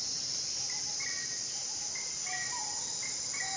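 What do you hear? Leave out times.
Steady high-pitched drone of insects, with scattered short chirping calls throughout.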